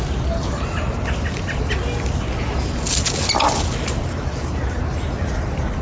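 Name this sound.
outdoor ambience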